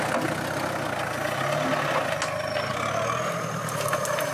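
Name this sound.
car engine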